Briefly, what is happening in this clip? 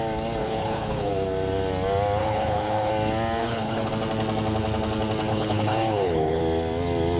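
Mini bike's small engine running under throttle while being ridden.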